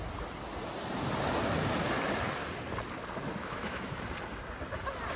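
Surf washing in over the shallows, a wave swelling and breaking about a second in, with wind buffeting the microphone.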